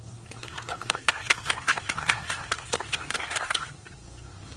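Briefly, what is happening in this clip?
Shallow floodwater splashing and sloshing as a person wades and churns it by hand. The water comes in bursts of rapid splashes, with quieter trickling in between.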